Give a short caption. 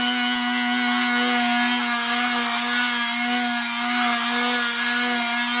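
Electric die grinder running steadily with a diamond-coated carbide stud sharpening bit, grinding the carbide tip of a snowmobile track stud. It makes a constant motor whine.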